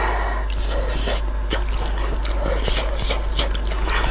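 Close-miked eating of spicy seafood stew: wet slurping of noodles and broth and chewing, with many small mouth clicks and smacks.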